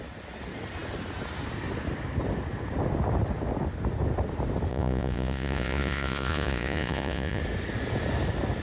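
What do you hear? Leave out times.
Busy city street traffic passing, with wind buffeting the microphone.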